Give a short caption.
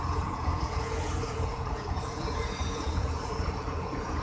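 In-cab sound of a UD Trucks Nissan Diesel Quester 6x4 concrete mixer truck on the move, loaded with concrete. Its diesel engine runs steadily with a low drone and a constant hum, mixed with road noise.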